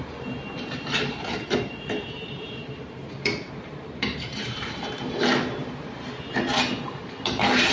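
A perforated metal skimmer scraping and knocking against the inside of an earthenware pot as fried garlic slivers are scooped out of the oil, in separate strokes about a second apart, the loudest near the end.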